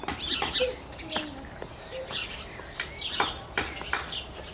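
Small birds chirping: a quick run of short, sharp chirps a few tenths of a second apart, with a few lower gliding calls between them.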